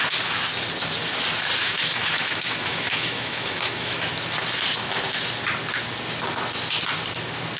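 Paper being folded and creased by hand on a wooden tabletop: scattered, irregular soft taps, rustles and scrapes of paper and fingertips against the table, over a faint steady low hum.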